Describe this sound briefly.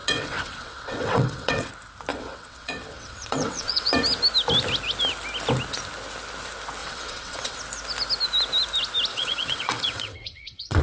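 Sausage and egg frying in a non-stick pan.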